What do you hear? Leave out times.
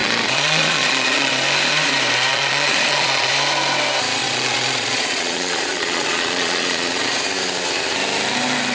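Small Husqvarna two-stroke chainsaw running and cutting into wood while carving, its engine pitch dipping and rising again and again as the throttle is worked, with steadier stretches at high speed in between.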